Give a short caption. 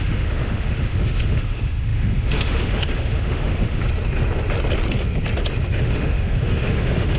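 Wind buffeting an action camera's microphone as a mountain bike rides a rough dirt trail at speed, a steady deep rumble. Occasional knocks and rattles from the bike over bumps come through it.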